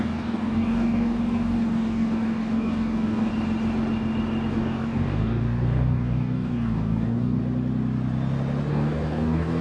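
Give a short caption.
Two Nissan GT-R R35s, each with a twin-turbo V6, driving off one after the other.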